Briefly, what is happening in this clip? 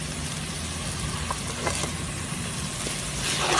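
Spice paste frying in a metal pan while it is stirred with a wooden spoon, over a low steady rumble.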